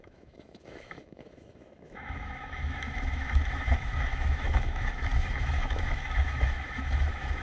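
Wind buffeting a moving microphone, starting abruptly about two seconds in as the pace picks up: a heavy uneven rumble under a steady rushing hiss with a faint whine. Before that, quieter movement with a few faint clicks.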